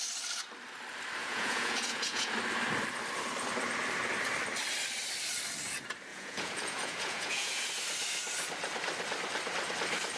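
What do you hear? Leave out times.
Machinery running with a fast, even clatter. The sound changes abruptly a few times, as separate clips are joined.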